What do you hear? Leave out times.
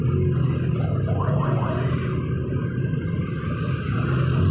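Steady low hum of a moving vehicle with traffic noise, and a faint rising tone now and then.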